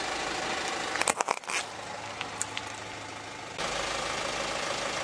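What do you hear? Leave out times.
A car engine idling as the car's tyre rolls over toy cars and other objects, with several short bursts of crunching and cracking as they are crushed. The takes are cut together, so the background engine sound changes abruptly several times.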